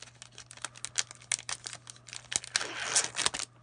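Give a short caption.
Foil Pokémon booster pack wrapper being torn open and crinkled.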